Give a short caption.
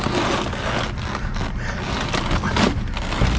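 A metal smoker being dragged and shifted across a steel dumpster floor: irregular scraping and rustling through the trash with repeated knocks and bumps.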